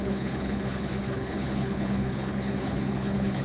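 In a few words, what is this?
tractor engine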